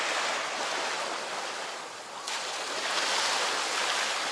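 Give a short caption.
Small sea waves washing onto a sand beach.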